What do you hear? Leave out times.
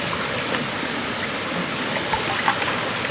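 Steady outdoor background noise: an even hiss with a constant thin high tone running through it, and a few faint scattered clicks and taps.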